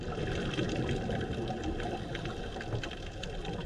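Underwater sound through a dive camera: a steady hiss with many scattered crackling clicks, and the bubbling of a scuba diver's exhaled air from the regulator.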